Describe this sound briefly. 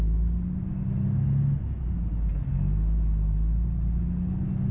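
Semi truck's diesel engine heard from inside the cab while the rig creeps through a parking lot, a steady low hum.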